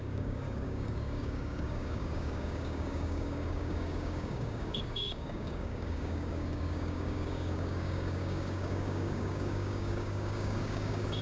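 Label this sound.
motorcycle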